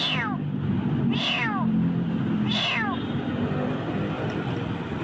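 Kitten crying in distress: three shrill meows about a second and a half apart in the first three seconds, each falling in pitch, from a frightened kitten that resists being handled. A steady low hum runs underneath.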